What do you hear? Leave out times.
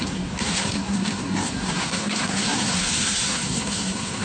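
Dry bihon rice-vermicelli blocks crackling and crunching in irregular bursts as they are broken up by hand over a wok. A steady low hum runs underneath.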